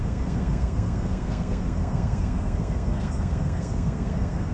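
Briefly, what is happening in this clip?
City street traffic heard from a car's roof.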